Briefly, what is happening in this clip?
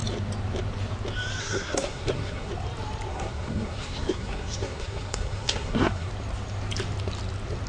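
Close-miked chewing and biting of spicy instant noodles with bok choy and vegetables: soft wet mouth sounds and scattered small crunchy clicks.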